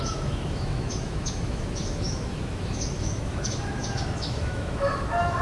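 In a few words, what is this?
rooster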